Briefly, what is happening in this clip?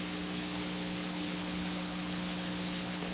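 Steady electrical hum with faint hiss on an old videotape soundtrack.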